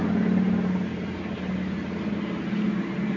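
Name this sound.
engine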